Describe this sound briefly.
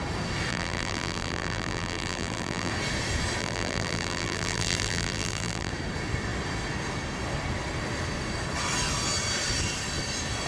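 Freight train of tank cars and covered hoppers rolling past on a curve.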